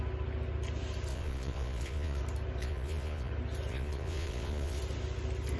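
Eating sounds: fingers squishing and mixing rice with curry on steel plates, and mouths chewing. They come as scattered small wet clicks over a steady low hum.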